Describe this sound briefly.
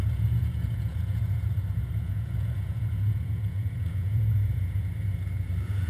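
Off-road vehicle engines running at low speed as Polaris side-by-side UTVs and a Jeep crawl past one after another, over a steady low engine hum throughout.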